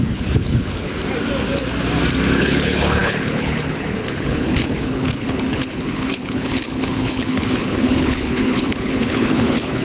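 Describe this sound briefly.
City road traffic and engine noise while moving along a street.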